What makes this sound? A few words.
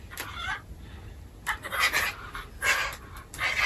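dog breathing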